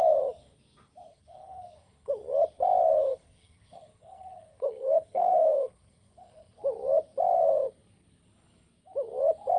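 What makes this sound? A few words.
dove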